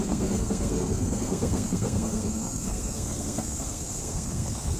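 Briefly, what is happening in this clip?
Steam-hauled heritage train running, heard from an open carriage window.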